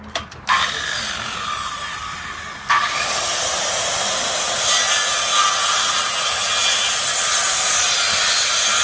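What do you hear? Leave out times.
Handheld circular saw cutting wooden boards.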